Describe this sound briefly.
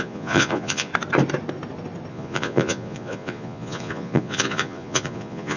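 Irregular metallic clicks and clinks of a 9/16-inch wrench working a stubborn fitting loose from the bottom of an air-compressor pressure switch. The metal switch body and fitting knock against the tool and the bench.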